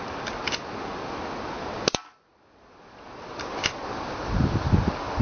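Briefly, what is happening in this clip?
Toy pistols being fired one shot at a time, giving sharp snaps at irregular intervals, about seven in all.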